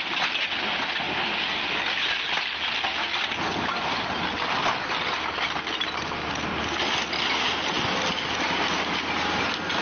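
Excavators tearing into a heap of demolition debris: continuous cracking, splintering and clattering of broken wood and rubble, over a steady low hum of the machines' diesel engines.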